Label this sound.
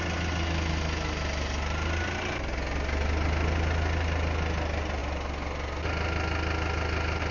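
tractor engine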